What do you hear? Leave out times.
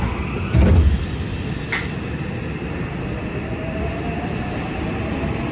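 Yokohama Blue Line 3000R subway train heard from inside the car while running through a tunnel: steady rumble of wheels and motors.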